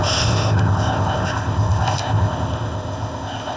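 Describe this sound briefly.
Fitel S178A fusion splicer running its automatic alignment and splice cycle.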